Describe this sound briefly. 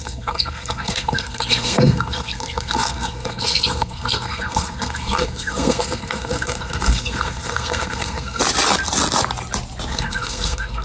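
Paper packing wrapping, kraft paper and tissue, rustling and crinkling as it is handled and pulled away.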